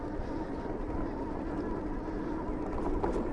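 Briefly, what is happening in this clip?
Super73 electric bike's hub motor whining steadily under power while riding over dirt, over a low rumble of wind and trail noise.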